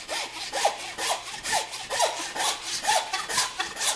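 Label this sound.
handsaw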